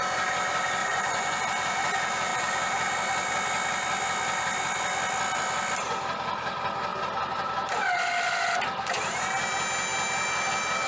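A 7.3-litre V8 turbo diesel engine running steadily at idle. A short, loud pitched tone sounds about seven and a half seconds in, and a steady high whine begins just after.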